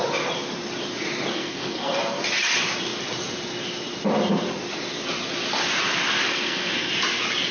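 Alternate-nostril breathing in surya bhedana pranayama, with one nostril held shut: a sharp hissing nasal breath a little past two seconds in, a shorter, lower puff of breath just after four seconds, then softer breathing.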